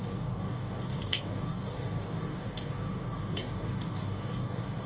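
Eating at a table: scattered light clicks of a metal spoon and fork against a plate of instant noodles, with soft chewing, over a steady low hum.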